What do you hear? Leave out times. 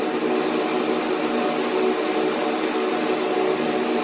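A steady mechanical hum: several fixed low tones over an even hiss, with no change in level.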